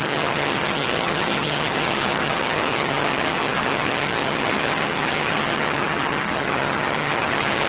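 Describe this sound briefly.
Loud, steady wind rush of the airflow over a biplane's wing in flight, blasting a wing-mounted camera's microphone.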